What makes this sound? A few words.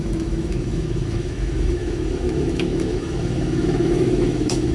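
voltage regulator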